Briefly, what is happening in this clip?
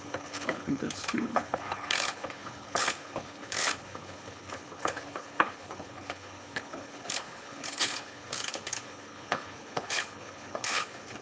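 Quarter-inch-drive ratchet clicking as it works a socket on a universal joint, with knocks of the tool against metal.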